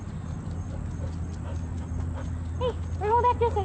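Steady low outdoor rumble with a faint, steady high tone, then a woman's short exclamations about three seconds in.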